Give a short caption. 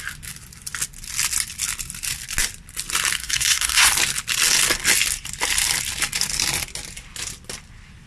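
Wrapping being torn and peeled off a new deck of oracle cards: irregular crinkling and tearing.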